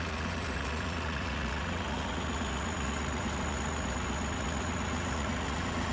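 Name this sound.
stump grinder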